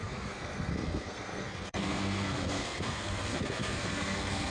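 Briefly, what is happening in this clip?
Weibang WB76E battery-electric ride-on mower cutting grass: a steady low hum of the motor and spinning blades, mixed with wind noise on the microphone.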